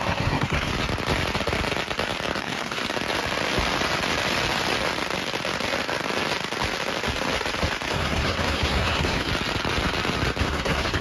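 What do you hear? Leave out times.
A long string of firecrackers going off in a continuous, rapid crackle of bangs.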